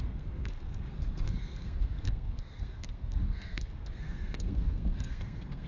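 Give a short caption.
A hard rubber lacrosse ball thrown against a concrete wall and caught in a lacrosse stick, a long string of sharp knocks and clacks at an irregular pace.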